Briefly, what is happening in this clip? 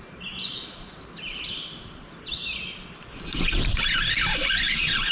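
Spinning rod and reel being handled as a lure is cast and retrieved.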